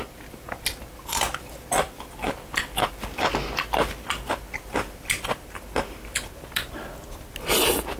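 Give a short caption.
A person chewing jokbal (braised pig's trotters) close to the microphone.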